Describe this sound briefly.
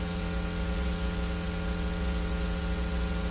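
Steady low electrical hum with a buzzy stack of overtones and a faint hiss underneath, unchanging throughout.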